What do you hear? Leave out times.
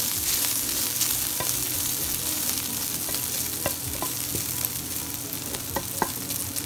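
Chopped bacon and spring onion sizzling steadily in a non-stick frying pan as they are fried to crisp up, with scattered light scrapes and taps of a slotted spatula stirring them.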